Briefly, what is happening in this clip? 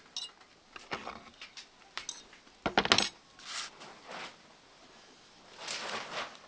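Metal cleaver and fork knocking and scraping on a wooden cutting board as chopped pork is pushed into a takeaway box: scattered clinks and knocks.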